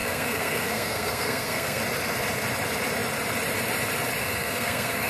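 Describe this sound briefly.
Sand-and-water slurry gushing steadily from a sand pump's discharge pipe and splashing into the flooded, sand-filled plot: a constant rushing noise.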